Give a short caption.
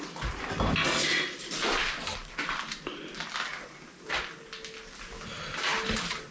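Footsteps crunching and scuffing over a debris-strewn floor.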